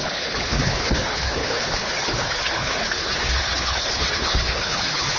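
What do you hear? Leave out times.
Steady rush of shallow river water, with a few light knocks.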